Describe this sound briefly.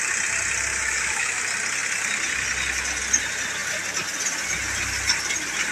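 Tractor-driven paddy thresher running as paddy is fed in.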